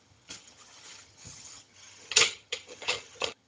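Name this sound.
drill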